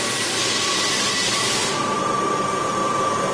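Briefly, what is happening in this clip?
Drum floor sander running, its motor whining steadily while the sanding drum grinds over herringbone parquet.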